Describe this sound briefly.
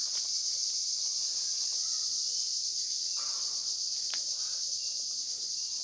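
A steady, high-pitched chorus of insects, with a few faint clicks.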